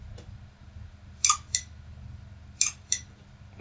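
Two pairs of short, sharp clicks about a second and a half apart, each pair a press and release of a pushbutton. The button is on the PLC's external input, and each press decrements the counter by one.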